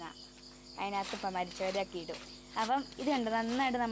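Crickets chirring steadily in a high, even pulse, under a voice whose pitch wavers up and down, with a brief soft hiss about a second in.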